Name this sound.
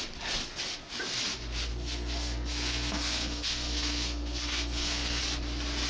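sleeves rubbing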